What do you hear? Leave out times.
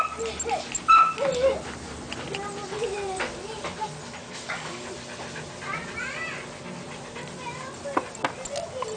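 Siberian husky puppies about five weeks old whining and yipping in many short, high, overlapping calls.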